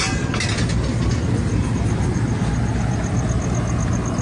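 Steady low hum of outdoor street background noise, with a brief clatter right at the start.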